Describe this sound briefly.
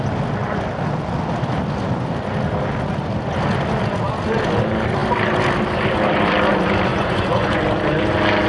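Aerobatic biplane's piston engine and propeller droning overhead during a smoke-trailing climb.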